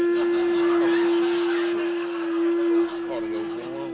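A man's voice holding one long, steady, nasal note through a stage microphone, a drawn-out vocal noise standing in for a stunned reaction in a stand-up bit.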